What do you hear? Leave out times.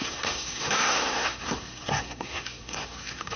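Cardboard box being opened by gloved hands.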